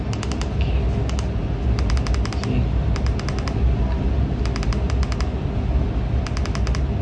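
Plastic buttons of a TV-box remote control clicking in quick runs of several presses, about one run a second, over a steady low hum.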